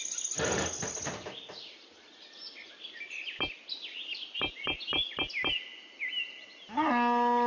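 Birds chirping, with about six light, sharp knocks of small pieces being set down around a miniature hand pump. Near the end comes a loud, steady animal call lasting about a second.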